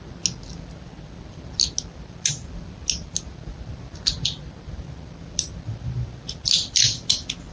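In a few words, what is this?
soap cutting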